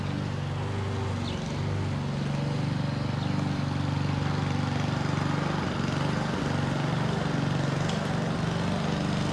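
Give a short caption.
A vehicle engine idling steadily with a low drone.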